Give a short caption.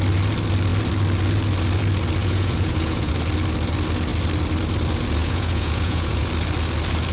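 Supercharged drag-racing car engines idling steadily before a run, a low even drone with no revving.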